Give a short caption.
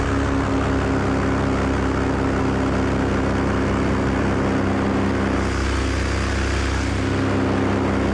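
Steady engine and propeller noise from the aircraft carrying the camera in flight, a constant low drone with a haze of wind noise over it.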